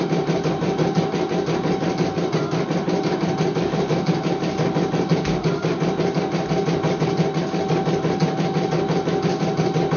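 CNY E900 computerized embroidery machine stitching, its needle running at a fast, even rhythm with a steady motor hum underneath.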